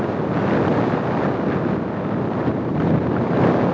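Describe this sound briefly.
Wind buffeting the microphone of a camera mounted on the outside of a moving car, with the car's road noise underneath.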